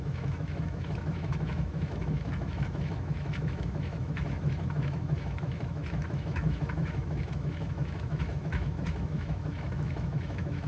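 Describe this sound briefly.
Kenmore 80 Series top-load washing machine agitating in the wash phase of its Heavy Duty cycle: a steady low motor and transmission hum under continuous sloshing and churning of water and clothes in the tub.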